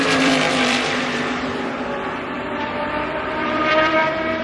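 Race car engine passing at speed, its note dropping as the car goes by, then holding steady and rising a little near the end.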